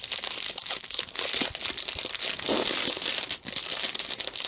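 Crinkling and rustling of small plastic bags of diamond-painting drills being handled, a dense run of small crackles with a louder crinkle about two and a half seconds in.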